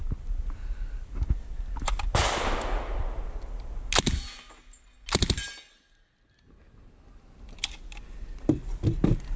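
Suppressed submachine gun firing single shots at steel targets, with a fading rush of noise about one and a half seconds in and the loudest shots around the middle. Near the end come a few dull knocks as the gun is set down on a wooden bench.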